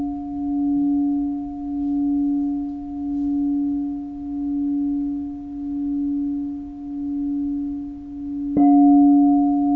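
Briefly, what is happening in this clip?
Quartz crystal singing bowl ringing with one long, steady, low tone.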